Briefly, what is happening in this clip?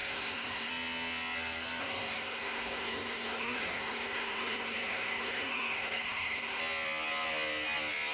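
Angle grinder with a cutoff wheel cutting through the steel floor pan over the fuel tank.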